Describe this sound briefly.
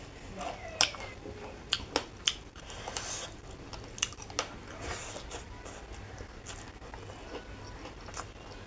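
Close-up mouth sounds of a person eating rice and roast chicken by hand: chewing and biting with scattered wet smacks and clicks, now and then a crunch.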